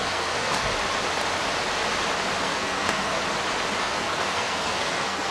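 Steady, even rushing noise of outdoor ambience, with a couple of faint ticks.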